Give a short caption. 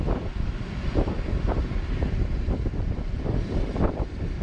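Diesel engines of a LeeBoy 8515B asphalt paver and a dump truck running, with irregular clanks and knocks as the raised dump box feeds asphalt into the paver's hopper.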